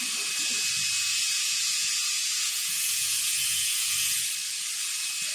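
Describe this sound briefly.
CO2 laser cutter cutting an acrylic sheet.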